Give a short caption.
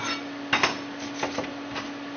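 Steady hum from a TIG welding setup, with scattered sharp metallic knocks and clatter from mild steel pieces being handled on the welding table.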